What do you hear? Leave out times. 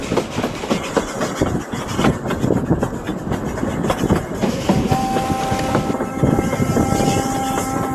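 Wooden coaches of a narrow-gauge steam train rolling, with clickety-clack and knocking of wheels over the rail joints.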